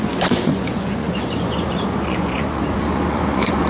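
A spinning rod being cast and the reel readied: a brief swish about half a second in, faint high chirps in the quiet background, and one sharp click near the end.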